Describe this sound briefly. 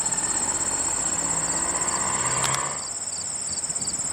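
Insects chirping in a steady, high-pitched drone.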